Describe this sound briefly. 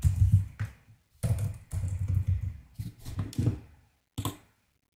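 Laptop keyboard and trackpad being clicked and typed on. A few separate clicks come first.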